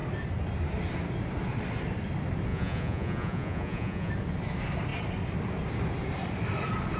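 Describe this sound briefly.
Freight train of covered hopper cars rolling past close by: a steady rumble of steel wheels on the rails.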